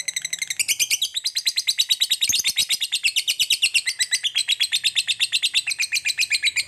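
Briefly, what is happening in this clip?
Lovebird giving a long, fast chattering trill.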